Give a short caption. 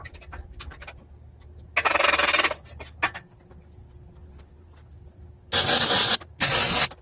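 Gas-shielded MIG welder arc welding steel: a few short bursts of crackling arc early on.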